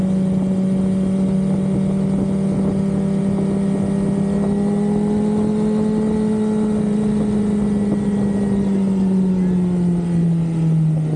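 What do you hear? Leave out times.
2023 Suzuki GSX-R600's inline-four engine under way.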